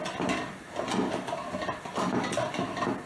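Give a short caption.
A 1915 hand-cranked glass-jar butter churn being turned, its crank and lid gearing driving the paddle back and forth through the cream. It makes a steady rattling clatter.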